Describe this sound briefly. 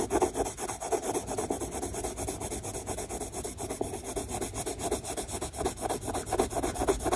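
Cream Prismacolor wax-based coloured pencil rubbing lightly over toothy cartridge paper in quick, even, short strokes, laying a light base layer.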